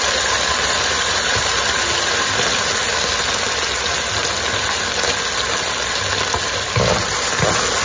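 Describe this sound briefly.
Garlic and ginger frying gently in oil in a wok with a few clicks.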